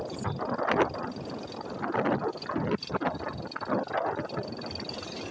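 Road and engine noise from riding in a moving vehicle, with uneven gusts of wind on the microphone.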